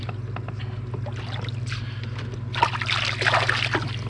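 Lake water splashing and trickling as hands work the net at the water's edge, busiest about two and a half seconds in, over a steady low hum.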